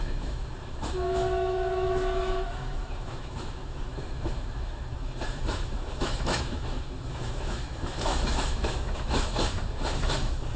Turkey, Frontier to Greece - Train from Istanbul to Thessaloniki passing the Evros river bridge